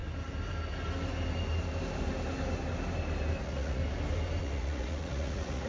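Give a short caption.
Diesel-hauled container freight train passing close by.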